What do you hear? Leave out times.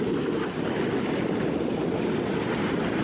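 Wind buffeting the microphone in a steady low rumble, with small waves washing against a seawall.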